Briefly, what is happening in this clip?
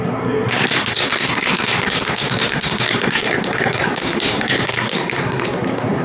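Krylon Rust Protector aerosol spray can spraying paint.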